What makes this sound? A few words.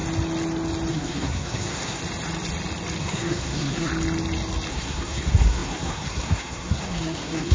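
watering can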